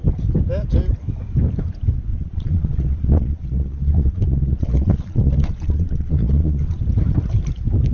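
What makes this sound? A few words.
wind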